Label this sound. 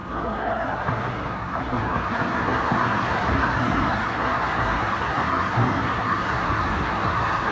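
swimming splashes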